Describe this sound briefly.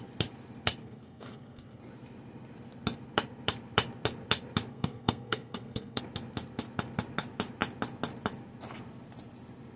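Edge of a stone Clovis point preform being worked with a hand-held abrading stone and antler.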